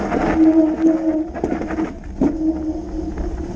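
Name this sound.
bicycle tyres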